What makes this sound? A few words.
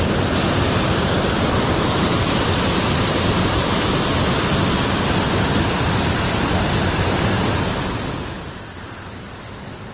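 waterfall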